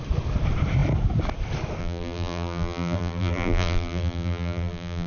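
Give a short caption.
Wind buffeting a chest-mounted action camera's microphone.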